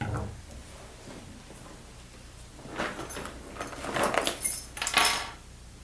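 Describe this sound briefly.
A bunch of metal keys jangling as they are handled.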